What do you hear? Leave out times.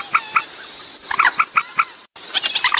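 Common moorhen calling.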